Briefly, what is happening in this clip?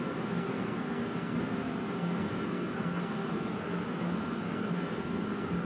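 Steady, loud rushing machine noise.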